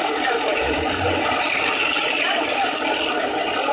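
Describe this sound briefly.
Motorboat engine running steadily with water noise, heard from aboard the boat.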